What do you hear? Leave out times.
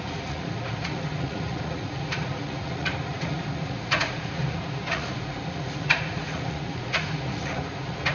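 Miele Professional PT 5136 tumble dryer running on a normal drying programme.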